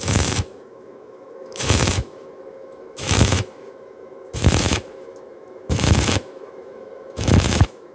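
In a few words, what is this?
welding arc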